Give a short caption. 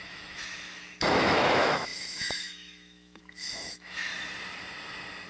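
A pilot breathing through an aviator's oxygen mask, picked up by the mask microphone.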